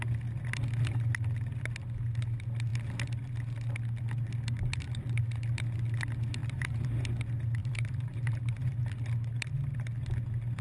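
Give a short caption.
Steady low drone of a passenger ferry's engines under way, with scattered light ticks and knocks over it.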